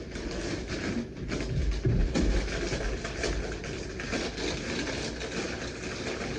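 Rustling and small knocks as things are handled and moved about, with a heavier thump a little over two seconds in.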